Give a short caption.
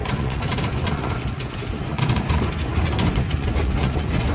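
Cab noise of a Suzuki Futura pickup driving slowly over a potholed field road: the engine runs under a low rumble while the body and load rattle and knock over the bumps.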